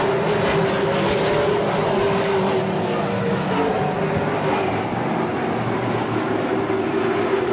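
A pack of Pro Stock race cars' V8 engines running together around a short oval, a steady, continuous drone with a wavering engine note.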